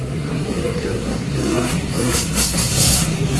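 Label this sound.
dirt bike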